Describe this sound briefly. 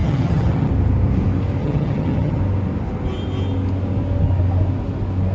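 Slow road traffic at close range: a steady engine drone from vehicles creeping past, among them a motorcycle, a car and a state transport bus.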